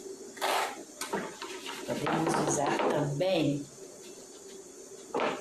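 Red plastic tray of cornmeal shifted and shaken on a glass tabletop to smooth away the drawings, with short scraping and knocking sounds. Near the end, hands brushed together to knock off the cornmeal.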